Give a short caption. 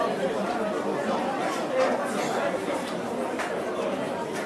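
Steady chatter of many voices talking at once from spectators, with no single voice or words standing out.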